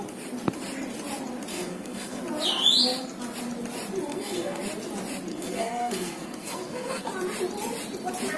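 A single short, high, squeaky bird call that sweeps down and back up, about two and a half seconds in, over faint background voices, with one light click shortly after the start.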